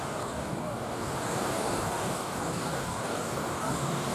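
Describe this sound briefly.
A steady rushing noise of wind and water, with no distinct events.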